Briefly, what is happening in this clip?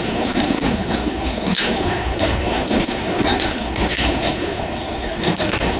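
Shells of boiled crawfish cracking and crackling as they are peeled apart by hand.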